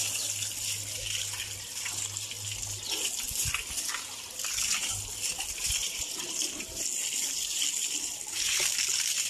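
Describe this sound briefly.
Hose water gushing and splashing over a motorcycle's wheels, chrome fenders and body as it is washed down, the splash rising and falling as the stream moves over the bike.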